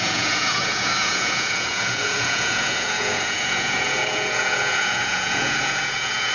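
Motor of a powered caulking gun whining steadily as it pushes out urethane adhesive to lay a bead for a windshield, cutting off suddenly near the end.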